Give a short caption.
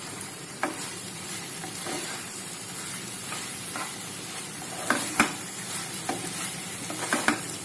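Spatula stirring a vegetable and paneer filling in a frying pan over a gas flame, just after a cornflour-and-water mix has gone in. A steady sizzle runs under repeated scrapes and clacks of the spatula against the pan.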